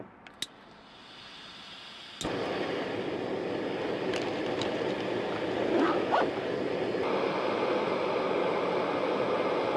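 Small backpacking canister stove: gas hisses faintly, then it lights with a click about two seconds in and the burner runs with a steady hiss. A couple of metal clinks a little past halfway as the collapsible kettle is set on the burner.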